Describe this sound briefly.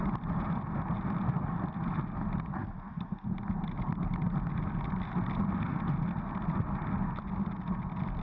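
Steady rush of wind buffeting a GoPro Hero2 in its waterproof housing during a downhill ski run, mixed with the skis running over snow.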